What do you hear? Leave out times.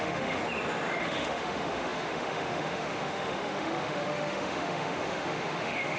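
Steady vehicle rumble.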